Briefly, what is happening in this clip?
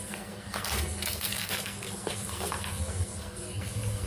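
Handling noises: a clear plastic parts bag rustling, with small clicks and taps from parts being picked up, in several short bursts.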